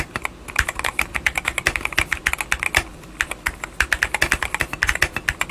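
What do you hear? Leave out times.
Typing on an Akko MOD007 mechanical keyboard with an FR-4 plate, Novelkeys Silk Black linear switches and PBT XDA keycaps, modded with a tempest mod, force break mod, plumber's tape and polyfill. Fast runs of keystrokes are broken by a few short pauses.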